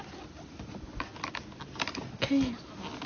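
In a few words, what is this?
craft supplies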